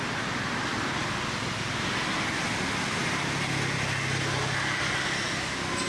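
A motor vehicle passing, its low engine hum swelling about halfway through and then fading, over steady outdoor background noise.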